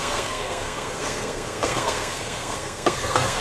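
Egg noodles and Chinese broccoli stems sizzling in a pan of dark soy sauce as it reduces, with a spatula stirring and scraping against the pan a few times.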